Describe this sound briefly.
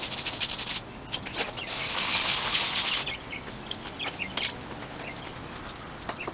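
A scrub brush scrubbing the rubber sidewall and whitewall of a wet tire by hand, in quick rubbing strokes.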